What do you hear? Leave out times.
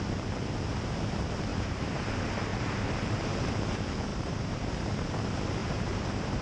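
Jabiru J160 light aircraft in flight: its engine and propeller drone at a steady low pitch under loud, steady wind rush on the microphone.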